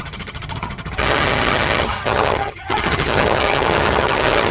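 Rapid automatic gunfire from a film shootout. It starts suddenly about a second in, breaks off briefly just past the middle, then resumes.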